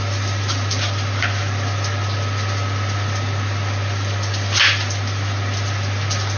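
Kitchen extractor hood running with a loud, steady low hum. A knife chops through a tomato onto a bamboo cutting board three times, the two louder cuts in the second half.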